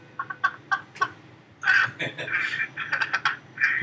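Laughter heard over a telephone line, in short rapid bursts that grow into a longer run of laughing about halfway through.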